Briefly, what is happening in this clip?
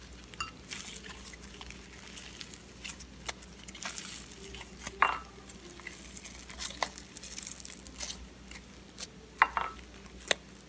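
Shaving-cream slime, activated with laundry detergent, being squeezed and kneaded by hand in a glass bowl: quiet, irregular squelches and crackling pops.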